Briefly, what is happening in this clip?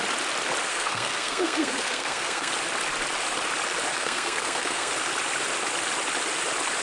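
Cascading water, a steady rushing hiss with no pauses.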